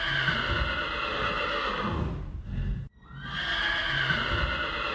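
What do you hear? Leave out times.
Horse whinnying: a long, wavering whinny that falls slightly in pitch.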